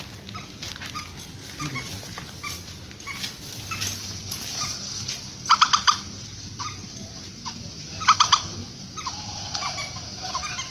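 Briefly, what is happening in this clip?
Purple swamphen calling: short repeated calls throughout.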